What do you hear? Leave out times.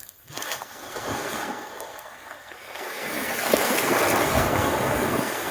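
Water sloshing and splashing as African elephants swim and surge through a waterhole, sending waves lapping toward the bank, with wind buffeting the microphone.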